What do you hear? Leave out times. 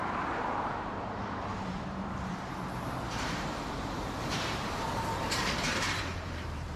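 Road traffic on a wide city street: a steady mix of engine hum and tyre noise.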